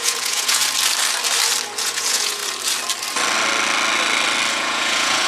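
Crackly rustling of paper for about three seconds. Then it switches abruptly to a steady engine-like drone of a small portable generator running beside a food truck.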